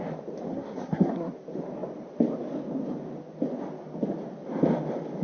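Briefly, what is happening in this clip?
Footsteps of a person walking across a hard floor and down a staircase.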